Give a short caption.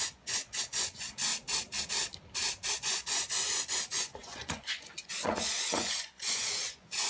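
Aerosol spray paint can hissing.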